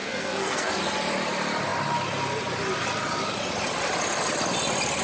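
Road traffic: a vehicle engine running, its low rumble growing gradually louder from about one and a half seconds in.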